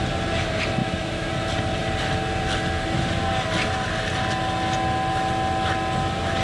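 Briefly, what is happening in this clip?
Concrete boom pump truck running steadily under load during a slab pour: the engine drones with a held whine, and short clicks and knocks sound here and there.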